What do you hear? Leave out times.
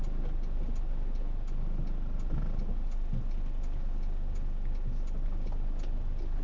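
Low, steady rumble inside the cabin of a Honda Odyssey RA6 minivan driving slowly through flood water, with many scattered light ticks.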